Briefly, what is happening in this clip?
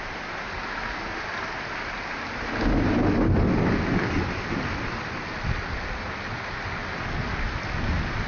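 Heavy rain pouring steadily.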